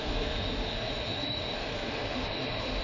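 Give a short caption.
Jet aircraft engine running steadily, heard from inside the cockpit: an even rush of engine and air noise with a thin high whine that rises slightly in pitch.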